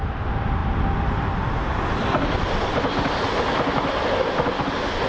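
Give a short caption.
A train running along the track, with a steady rumble and rush of wheels on rail.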